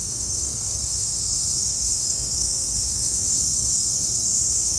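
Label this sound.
insects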